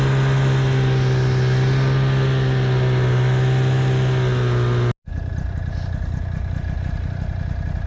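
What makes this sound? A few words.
snowmobile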